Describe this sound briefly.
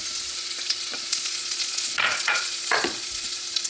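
Garlic and thyme sizzling in hot melted butter in an Instant Pot's inner pot on sauté, stirred with a wooden spoon that knocks against the pot a few times.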